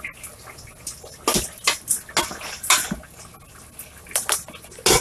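A plastic spatula clicks and knocks against a stainless steel pot in scattered single strokes. Near the end comes a louder clatter of metal and glass as the pot's glass lid is set on.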